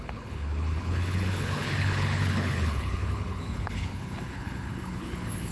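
A motor vehicle's low rumble with road noise that swells in the middle and fades, like a vehicle going by, with a single short click near the end.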